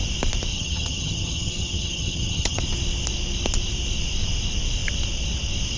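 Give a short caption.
Night insect chorus, a steady high-pitched shrill trill in two layers, with scattered sharp clicks and a faint low rumble beneath.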